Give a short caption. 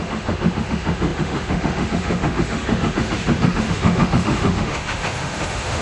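Double-headed steam train, led by locomotive No. 752, approaching and running past: exhaust chuffing and wheels on the rails, growing steadily louder as it nears.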